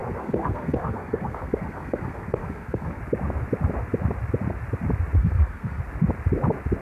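Fetal heartbeat played through a Voluson S8 ultrasound scanner's pulsed-wave Doppler: rhythmic whooshing pulses at about two and a half a second, around 150 beats a minute. In the last few seconds the beat grows irregular, with low rumbles mixed in.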